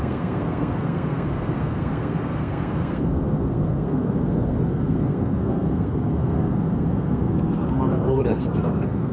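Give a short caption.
Steady low roar of a jet airliner's cabin in flight.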